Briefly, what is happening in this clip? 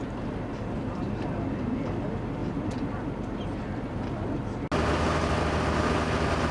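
Steady engine drone with a low hum and several steady tones above it.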